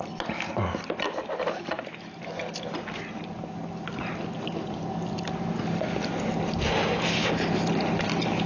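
Eating sounds: wet chewing and slurping, with chopsticks and spoons clicking against bowls and dishes. The chewing and slurping grow louder about six and a half seconds in.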